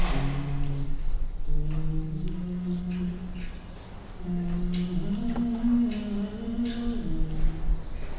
Buzludzha, Bulgaria, inside hall - Buzludzha, Bulgaria, large hall 5 humming
Stephan A. Shtereff is humming some tunes worker's songs, next to the wall, the microphones again on the other side of the hall, the acoustics is still working very well...
Стара Загора, Бългaрия, July 2019